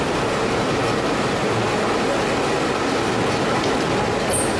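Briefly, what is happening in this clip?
Steady, dense din of heavy factory machinery running in a machine shop.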